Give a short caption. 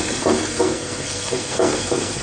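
Spatula stirring and scraping a thick onion-tomato masala around a nonstick kadai, in short irregular strokes, over a low sizzle as the spice powders fry on a low flame.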